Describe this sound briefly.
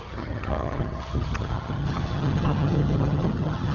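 Movement noise from a head-mounted camera on a moving airsoft player: footsteps and gear rubbing.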